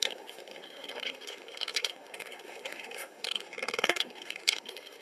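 Light clicks and scrapes of hands working plastic parts and a wiring harness loose from a car's plastic airbox, with a brief squeak about three and a half seconds in.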